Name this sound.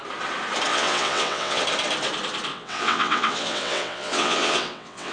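telephone exchange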